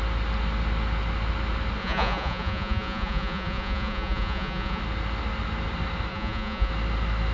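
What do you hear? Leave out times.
Airbus A310 jet engines and airflow in a steady, loud drone with a low rumble and a few steady hums, as the airliner climbs after takeoff.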